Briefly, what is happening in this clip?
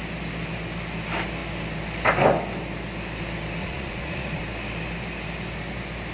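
Excavator engine and hydraulics running with a steady hum while the bucket presses a solid tyre down onto its rim.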